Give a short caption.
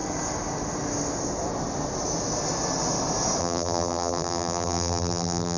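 Airbus A320-216 airliner with CFM56 jet engines passing low overhead on its landing approach.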